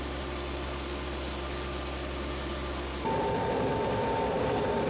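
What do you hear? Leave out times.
A motor running steadily.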